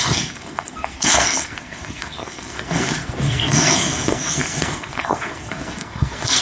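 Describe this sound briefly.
A boxer and a bullmastiff puppy licking and mouthing each other's faces: faint licking and mouth noises, broken by a few short, sudden louder sounds.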